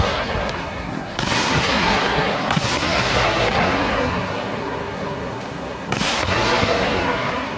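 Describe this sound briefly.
Aerial firework shells bursting overhead.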